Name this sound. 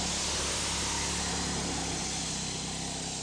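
go-kart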